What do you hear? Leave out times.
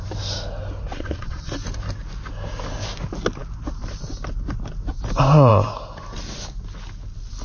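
Hand tools working under a car's dashboard: a socket ratchet and metal tools clicking and clinking in quick, irregular bursts while loosening small bolts, with plastic and wiring rattling, over a steady low hum.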